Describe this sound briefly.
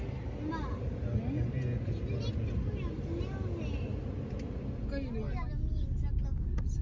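Car driving in slow traffic, heard from inside the cabin: a steady low rumble of engine and road noise, with voices talking over it at times.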